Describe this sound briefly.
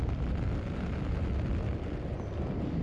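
Steady low rumble of wind buffeting a body-worn action camera's microphone, over rain and city street noise.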